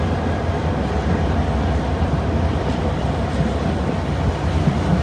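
Passenger coaches of an intercity train rolling past at speed: a steady, loud noise of wheels running on the rails.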